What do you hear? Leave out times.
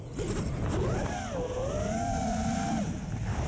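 A 5-inch FPV racing quad's BrotherHobby 2206 brushless motors spinning Gemfan Flash 5-inch props, whining, the pitch swooping up and down sharply and repeatedly with each throttle punch and chop. It is heard from the onboard action camera, over a steady low rumble.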